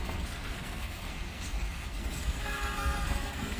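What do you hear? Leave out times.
Container flatcars of a freight train rolling past with a steady rumble of wheels on rails.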